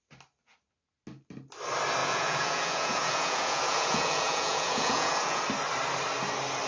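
A few faint handling knocks, then a hair dryer switched on about one and a half seconds in and running steadily on hot air, blowing into the neck of a plastic jug.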